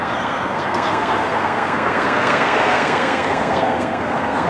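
Steady rushing rumble of a distant freight train approaching, slowly growing louder, with a few short bird chirps; the intermodal container train is led by a GE AC44C6M diesel-electric locomotive.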